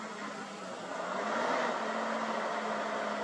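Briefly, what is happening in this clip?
Heavy-haul truck tractor pulling a loaded lowboy trailer, its diesel engine running steadily under load on an uphill climb.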